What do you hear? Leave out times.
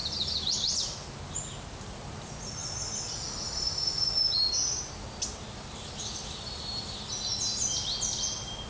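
Songbirds singing: several short phrases of high, quickly sweeping notes, heard over the steady low hiss of a trail camera's microphone.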